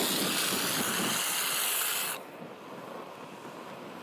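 Longboard wheels sliding sideways across asphalt in a hands-down drift to scrub speed: a loud hiss that stops abruptly about two and a half seconds in, leaving the quieter noise of the wheels rolling.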